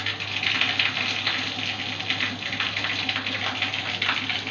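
Cooking oil heating in a black non-stick frying pan on a gas stove, sizzling and crackling steadily as it gets hot for frying fish.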